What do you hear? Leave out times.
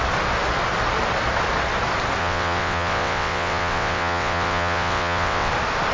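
Heavy rain falling steadily on a forested hillside, a dense even hiss.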